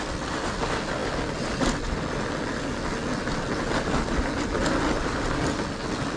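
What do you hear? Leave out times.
Fat bike on studded tyres riding down a snowy, icy trail: a steady rumble of the tyres on packed snow with the rattle and clatter of the bike over bumps.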